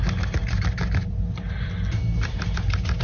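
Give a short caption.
Stiff paintbrush dabbing thick paint onto paper.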